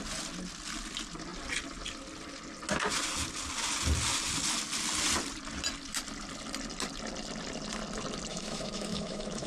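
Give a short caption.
Kitchen handling sounds: eggs cracked into a small aluminium bowl and beaten with a metal spoon.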